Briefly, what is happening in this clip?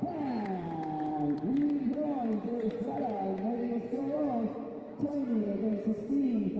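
A man talking without pause, calling the basketball play.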